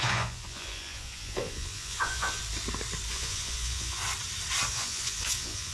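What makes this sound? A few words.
cookware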